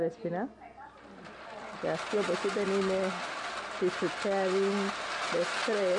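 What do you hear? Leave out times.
People talking, their voices breaking off and starting again.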